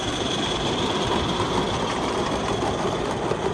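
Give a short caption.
Garden-scale live-steam locomotive and its wagons running along the track, a steady running noise.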